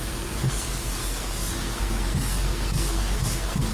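Felt-tip marker writing on a whiteboard: a run of short, faint squeaky strokes as a structural formula is drawn.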